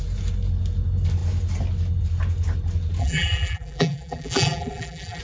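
Socket ratchet working the nuts on an ATV's rear brake drum hub, a rapid steady clatter for about four seconds. Then a single sharp metallic clank about four and a half seconds in.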